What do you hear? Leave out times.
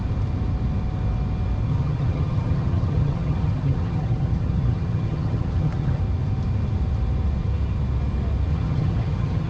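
Cabin noise of an Embraer E195 airliner in descent, heard from a seat by the wing: a steady low rumble of the turbofan engines and rushing air, with a faint steady whine on top.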